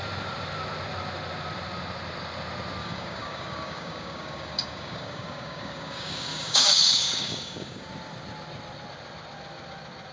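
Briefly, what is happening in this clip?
GE 7FDL-12 diesel prime mover of a GEU-20 locomotive idling with a steady hum and whine.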